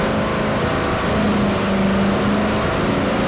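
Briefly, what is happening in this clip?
Carbureted 501-cubic-inch Ford big-block V8, a 460 stroker, running steadily on an engine dynamometer at about 1,000 rpm.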